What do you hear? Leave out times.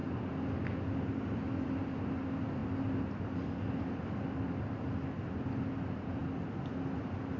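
CAF rubber-tyred metro train running slowly on its steel wheels over plain rails, heard from inside the cab: a steady rumble with a low hum that keeps cutting in and out. The steel wheels carry the train here because this track has no running surface for its rubber tyres.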